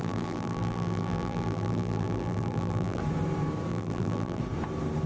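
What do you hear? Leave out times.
Boat engine running steadily at cruising speed, a constant low drone, with the rush of wake, spray and wind over the hull.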